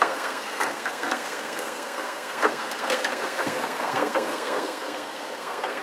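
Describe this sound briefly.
Reeds and weeds scraping and rustling against the hull of an aluminum Grumman canoe as it glides through them: a steady hiss with scattered sharp ticks.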